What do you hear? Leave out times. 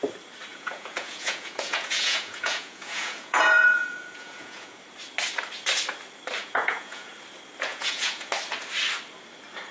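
Kitchen clatter of utensils and containers knocking and clinking, in scattered small bursts.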